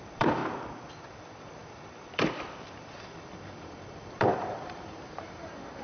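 Axe chopping into a standing log to cut a springboard pocket: three sharp strikes about two seconds apart, each dying away quickly.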